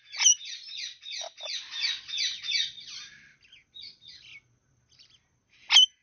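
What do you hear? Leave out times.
Pet Indian ringneck and Alexandrine parakeets chattering in high-pitched bursts, broken by sharp single calls.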